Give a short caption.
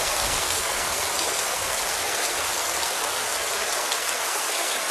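Steady rain falling on the large leaves of a breadfruit tree, an even hiss of drops throughout.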